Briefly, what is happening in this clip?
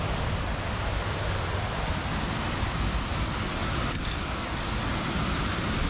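Waterfall rushing.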